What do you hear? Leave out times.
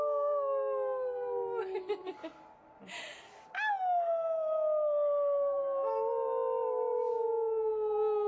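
Dog howling.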